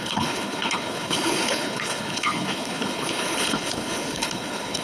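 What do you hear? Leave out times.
Irregular light clicks and taps, some with a short metallic ring, over a faint steady hiss.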